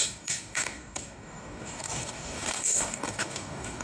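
Sharp hand claps from a two-person hand-clapping game: four quick claps in the first second or so, a little uneven. A short rustling scrape follows near three seconds in.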